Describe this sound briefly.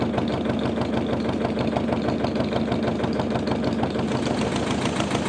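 Air-cooled Lister diesel engine of a narrowboat running steadily, with an even, regular beat.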